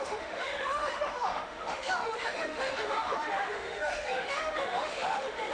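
Many people talking at once: overlapping crowd chatter in which no single voice stands out.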